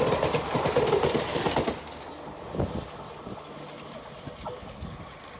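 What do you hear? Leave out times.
Electric-hauled passenger train passing close at speed, its coach wheels clattering rapidly over the rails.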